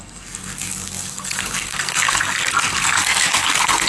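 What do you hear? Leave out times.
Catfish feeding at the surface of a pond.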